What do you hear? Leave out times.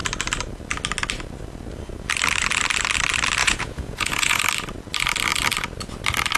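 Typing on a KFE CE custom mechanical keyboard with lubed and filmed Cherry MX Black Hyperglide linear switches, a polycarbonate plate and GMK keycaps.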